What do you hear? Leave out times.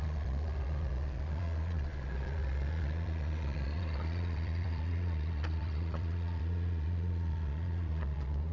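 Diesel engine of a small construction machine running.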